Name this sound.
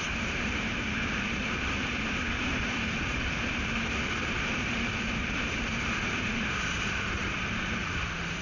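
jet ski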